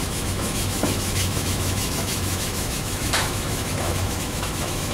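White Conte crayon rubbed across toned drawing paper in repeated faint strokes, one stroke a little over three seconds in louder than the rest, over a low steady hum.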